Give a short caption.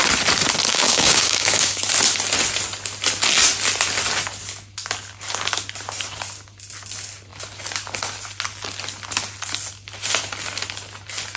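Gift packaging being handled and unwrapped, crinkling and rustling.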